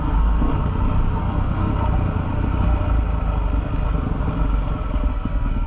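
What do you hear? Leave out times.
Single-cylinder four-stroke Suzuki trail bike engine running under throttle, heard from on the bike, with rattles of the chassis over rough ground.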